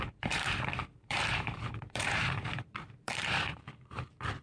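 Raw peanuts coated in egg and sugar being stirred with a plastic spatula in a plastic basin: a gritty rattling scrape in repeated strokes, about one a second.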